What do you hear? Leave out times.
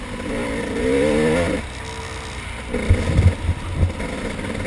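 Dirt bike engine heard from on the bike, revving up and dropping back in short runs as the throttle is worked on a bumpy trail. Knocks and rattles from the bike hitting the ground come through.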